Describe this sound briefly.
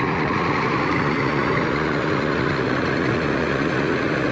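Balkar combine harvester running steadily under load, its engine and threshing works going as the unloading auger pours mustard seed out. A constant, even machine sound with no changes.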